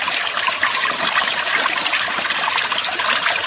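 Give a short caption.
Small mountain stream trickling and splashing over a little rocky cascade, a steady, unbroken water sound.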